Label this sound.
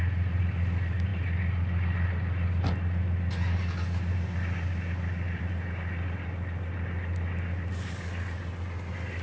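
passenger train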